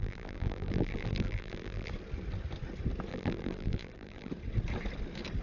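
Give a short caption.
A mountain bike rolling fast over a rough dirt and rock trail, with wind buffeting the microphone, tyres crunching, and frequent short knocks and rattles as the bike hits bumps.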